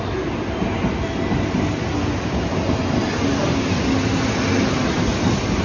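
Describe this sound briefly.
Electric commuter train running at a station platform: a steady rumble of wheels on rail.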